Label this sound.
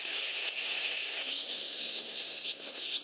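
blowtorch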